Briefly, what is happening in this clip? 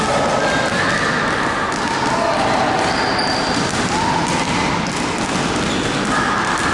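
Several basketballs bouncing on a wooden gym floor, many irregular overlapping thuds from players dribbling and shooting, with voices in the background.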